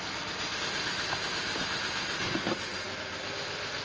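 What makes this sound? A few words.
car engine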